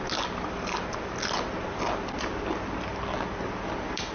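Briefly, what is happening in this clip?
Close-miked crunchy chewing of a crisp raw cabbage leaf.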